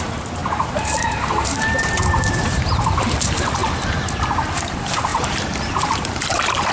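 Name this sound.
chicken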